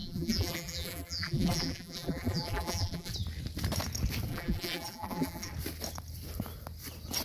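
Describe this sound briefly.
Small birds chirping over and over, with the knocks and scuffs of footsteps and a handheld phone as someone walks.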